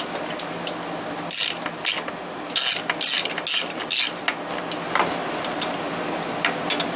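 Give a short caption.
Socket ratchet wrench on a long extension clicking in short runs, over and over, as a front-suspension bolt is worked loose.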